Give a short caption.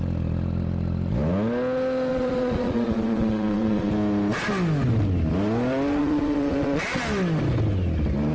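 Yamaha MT-09's inline three-cylinder engine breathing through a Spark aftermarket exhaust, revved while the bike stands.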